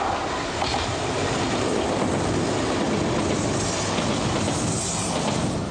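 Kintetsu electric train running past on a river bridge: a loud, steady rumble with wheels clattering over the rail joints. A higher hiss swells a little past halfway.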